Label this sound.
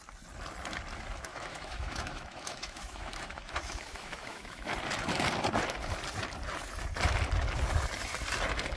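plastic sheet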